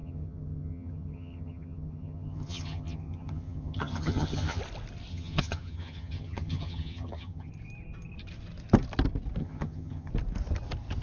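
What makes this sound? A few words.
fish splash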